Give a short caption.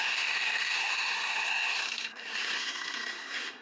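Tools scraping, rasping and rubbing on wood, a rough hissing noise that cuts abruptly from one take to the next several times.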